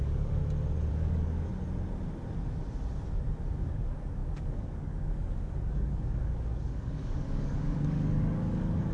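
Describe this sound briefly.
Cabin sound of a Ford S-MAX AWD with its PowerShift gearbox pulling away and accelerating: steady engine and tyre rumble that rises after a brief lull.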